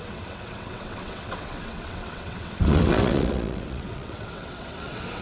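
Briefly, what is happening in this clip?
Mack McNeilus front-loader garbage truck running with its lift arms working.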